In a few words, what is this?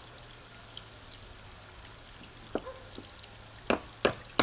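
wood strikes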